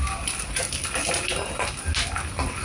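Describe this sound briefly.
An egg frying in avocado oil and butter in a skillet: a sizzle thick with crackling and popping.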